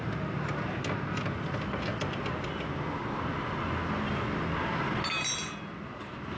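Steady background of road traffic with a few sharp clicks, and a brief high squeal about five and a half seconds in.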